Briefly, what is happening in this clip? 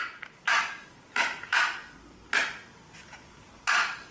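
ENER-J battery-free kinetic wireless light switch clicking as its rocker is pressed and springs back, about eight sharp clicks at irregular intervals, each with a short ring. Each press works the switch's kinetic mechanism, which powers it without batteries.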